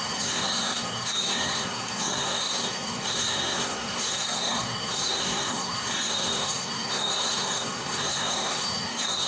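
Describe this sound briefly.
Brown & Sharpe Micromaster 510 surface grinder grinding steel.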